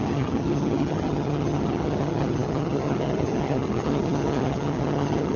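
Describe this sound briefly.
MTR M-Train electric multiple unit running through an underground station without stopping. A motor whine rises steadily in pitch over a steady rumble.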